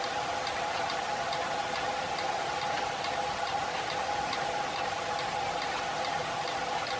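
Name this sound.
ticking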